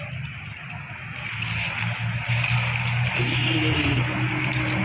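A motor engine running steadily, growing louder about one and a half seconds in.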